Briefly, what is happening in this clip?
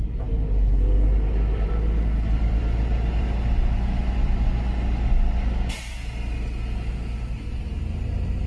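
Steady low road and engine rumble inside a car's cabin while driving in traffic.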